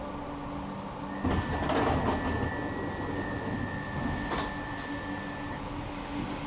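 Tram running with a steady low hum from its drive equipment. About one and a half seconds in comes a short clatter, then a steady high tone that lasts about four seconds, with a single knock near its end.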